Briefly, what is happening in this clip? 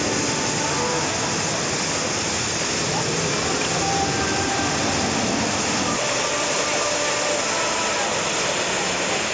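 Large fountain's water jet splashing steadily into its pool, a continuous rushing sound.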